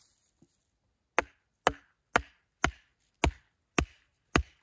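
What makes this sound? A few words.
wood chopping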